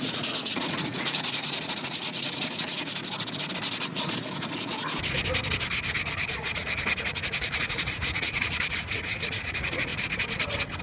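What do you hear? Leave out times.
Body filler being sanded on a repaired car quarter panel: a long stretch of steady scratchy rubbing.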